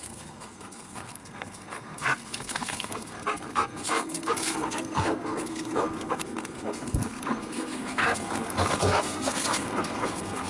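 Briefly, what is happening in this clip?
Dogs panting.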